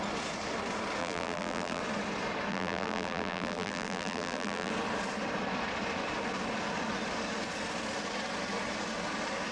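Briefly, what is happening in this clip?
Shay geared steam locomotive No. 14 working along with a train: a steady rush of running noise.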